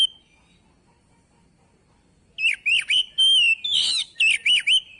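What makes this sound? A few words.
magpie-robin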